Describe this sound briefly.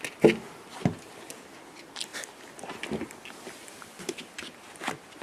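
Whippet puppy chewing and mouthing close to the microphone: irregular small clicks and knocks.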